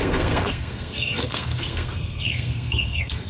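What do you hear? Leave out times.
Birds chirping and calling throughout over a steady low hum, with occasional sharp clicks and a few louder scraping bursts from hand tools working a hydraulic line fitting under a truck.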